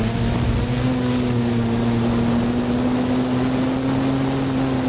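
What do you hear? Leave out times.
3DR hexacopter's six electric motors and propellers spinning up suddenly, heard from right on one arm.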